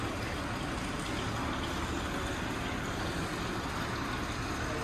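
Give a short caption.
Steady ambience of a large indoor hall: an even hum and hiss with faint, indistinct voices in the background.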